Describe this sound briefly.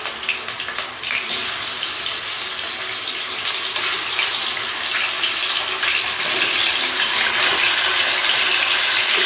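Raw chicken pieces going into hot oil in a karahi, sizzling with sharp crackles and spits; the sizzle grows louder as more chicken is added.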